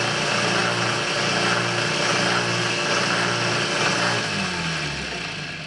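Small bench belt sander running steadily with its motor hum and belt hiss. It is switched off about four seconds in, and the motor winds down, falling in pitch and fading.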